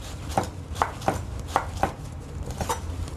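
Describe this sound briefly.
Chef's knife slicing an aubergine into strips on a wooden cutting board.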